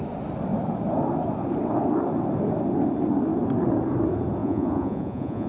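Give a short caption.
F-35A Lightning II fighter jet in flight, its single Pratt & Whitney F135 afterburning turbofan giving a continuous loud rumbling jet noise.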